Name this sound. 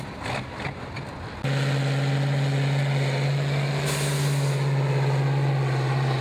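truck engine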